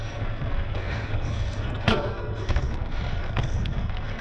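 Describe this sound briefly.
Wind buffeting a GoPro's microphone on a mountain bike ridden over rough desert ground, with frequent clicks and rattles from the tyres and bike.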